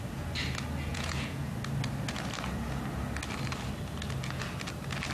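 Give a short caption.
A stickerless 3x3 plastic puzzle cube being turned by hand.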